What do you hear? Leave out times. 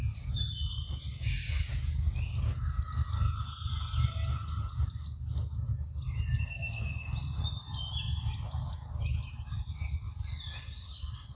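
Forest ambience.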